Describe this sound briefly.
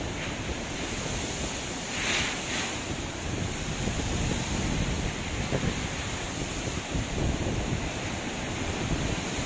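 Heavy typhoon surf crashing against and over a concrete pier, with strong gusting wind buffeting the microphone.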